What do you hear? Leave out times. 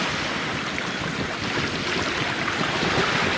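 Small waves washing onto the shore.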